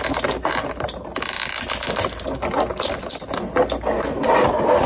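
Small plastic parts of a Mega Construx Master Chief minifigure clicking and rattling as it is handled. There is a short rustle about one and a half seconds in and a sharp loud click near the end.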